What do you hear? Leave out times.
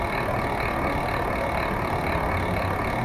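DT Swiss CSW RA 1.0 rear wheel freewheeling, its freehub ratchet buzzing steadily as the wheel coasts and slowly growing quieter.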